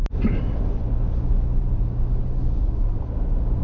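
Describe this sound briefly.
Engine and road noise heard inside a moving car's cabin: a steady low rumble.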